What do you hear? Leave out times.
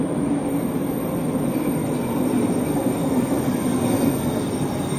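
A SkyTrain train running along the track with a steady rumble.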